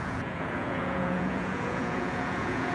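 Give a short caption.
Montreal Metro rubber-tyred train running along a station platform.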